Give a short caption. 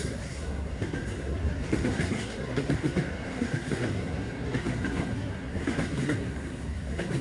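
Container freight train wagons rolling past: a steady rumble with the clatter of wheels over rail joints, and a thin high wheel squeal running through it.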